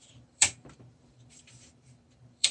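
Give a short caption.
A desktop PC being switched back on: a few sharp clicks.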